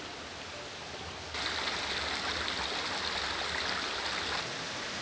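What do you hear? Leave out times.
Steady rushing noise with no distinct events.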